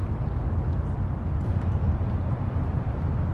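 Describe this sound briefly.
Open-air city riverside ambience: a steady low rumble, with faint distant voices under it.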